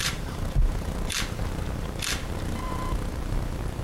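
Three faint camera shutter clicks about a second apart as photos are taken, with a low thump at the very start.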